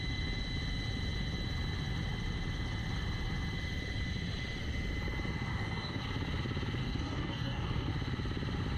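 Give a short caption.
UH-60 Black Hawk helicopter in flight, heard up close at the fuselage: a loud, steady rumble of the rotor and turbine engines with a constant high-pitched whine over it.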